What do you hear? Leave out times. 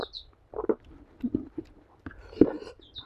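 Eating by hand, close to the mouth: chewing and lip smacks on a mouthful of rice and fish curry.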